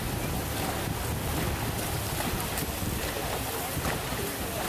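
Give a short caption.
Steady wind buffeting the microphone over rushing water, recorded from a boat moving on a river.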